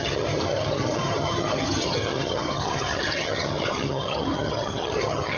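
Water pouring in a steady stream from a plastic pitcher into a pot of crab pieces.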